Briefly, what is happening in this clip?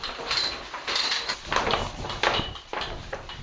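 Plastic shower curtain rustling and crinkling as it is handled up at its rod, with scattered sharp clicks and scrapes.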